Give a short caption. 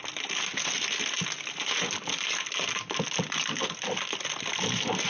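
Clear plastic packaging bag crinkling and crackling as it is pulled open and the wallet is unwrapped by hand, a continuous rustle full of sharp crackles.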